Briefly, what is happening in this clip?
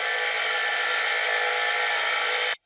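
Grinder running with a steel wrench held against it, grinding the beveled end flat so the wrench grips the whole bolt head.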